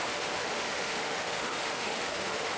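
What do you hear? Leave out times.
Steady rushing of running water, an even hiss that does not change.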